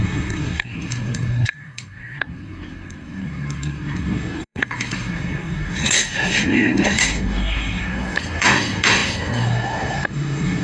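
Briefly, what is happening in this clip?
Hand tools on the metal parts of a Toyota 1HZ diesel injection pump during repair: scattered knocks and clinks.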